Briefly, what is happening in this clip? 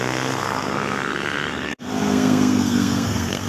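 Motor vehicles passing close by on the road, their engine pitch dropping as each goes past.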